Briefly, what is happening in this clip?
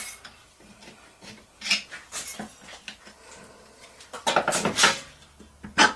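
Small metal parts clinking and clattering in several short bursts: spanners, nuts and brass bearing parts handled and knocked together while the main bearing caps are taken off a small steam engine's crankshaft.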